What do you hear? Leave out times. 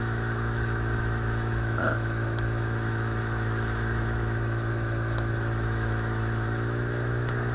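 Outboard motor pushing an inflatable boat upriver at a steady cruise.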